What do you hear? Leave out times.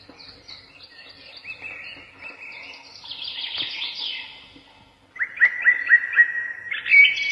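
Birds chirping and trilling in a recorded birdsong loop.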